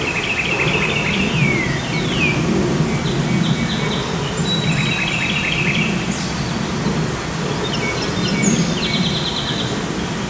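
Songbirds singing short trilled and down-slurred phrases every few seconds, over a steady low background rumble.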